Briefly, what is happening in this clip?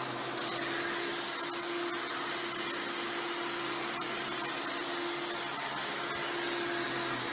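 Scattered clicks and knocks of a vacuum hose and its plastic parts being handled.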